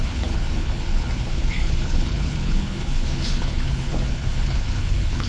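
A steady low hum, with a few faint soft clicks as tomato wedges are set into a pan of simmering fish curry and pressed in with a ladle.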